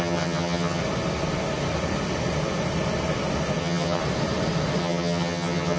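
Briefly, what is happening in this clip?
Steady machine hum with an even rush of air, as from the cooling fans of a running CO2 laser marking machine, unchanging throughout.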